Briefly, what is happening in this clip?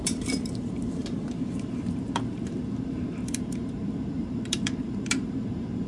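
Scattered light clicks and taps of a Logitech G703 mouse's plastic shell and its tiny screws being handled while the mouse is taken apart.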